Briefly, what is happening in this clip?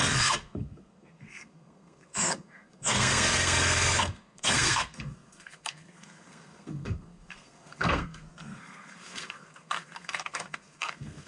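Power drill driving screws in separate runs.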